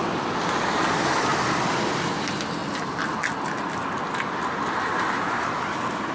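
Steady outdoor night background noise, an even hiss-like wash, with a few faint clicks about two and a half, three and a half and four and a half seconds in.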